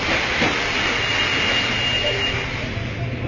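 Storm wind and heavy sea rushing past a container ship in an even, loud noise, with wind buffeting the microphone. A thin high whistle sounds for about a second and a half in the middle.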